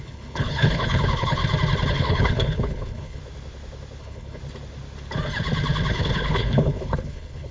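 Microlight trike's rear-mounted engine being cranked over by its starter twice, about two seconds each time, with a pause between. It does not catch and run either time.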